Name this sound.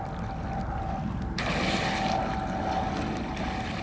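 water splashing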